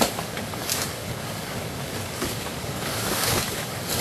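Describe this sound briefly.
Leafy branches and dry thatch rustling and crackling as they are pulled and shifted by hand.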